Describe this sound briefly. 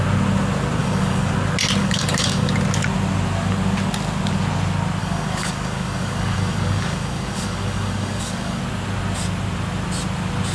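Aerosol can of touch-up paint handled in a few short bursts of metallic clicking, its mixing ball rattling, over a steady low hum.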